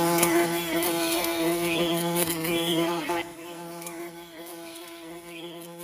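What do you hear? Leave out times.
Bumblebee buzzing in flight.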